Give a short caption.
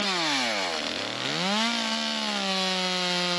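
Echo top-handle two-stroke gas chainsaw at full throttle, cutting through a log.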